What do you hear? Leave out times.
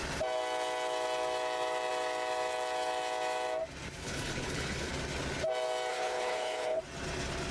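Diesel locomotive hauling a loaded sugar cane train, its engine running with a steady low drone.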